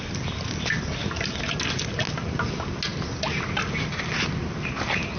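Water trickling and dripping into a metal wok of greens over a wood fire, with scattered sharp ticks and pops, the loudest about two seconds in.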